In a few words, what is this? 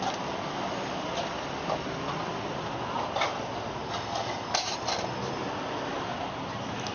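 street traffic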